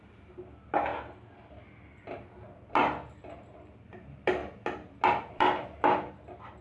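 Slotted metal spatula knocking and scraping against a kadai while mashing boiled potatoes into a spiced onion mixture. The knocks are irregular, a few at first, then coming faster in a cluster over the last couple of seconds.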